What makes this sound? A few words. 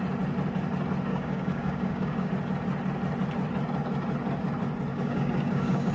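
lathe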